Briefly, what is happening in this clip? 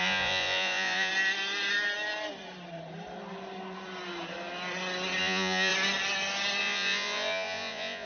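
F100 racing karts' 100cc two-stroke engines going round the circuit, revs falling and rising as they brake and accelerate through the corners.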